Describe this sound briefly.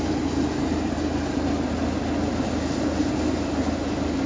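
Engine-driven paddy thresher running steadily, a constant mechanical drone with a steady hum as rice sheaves are fed into its drum.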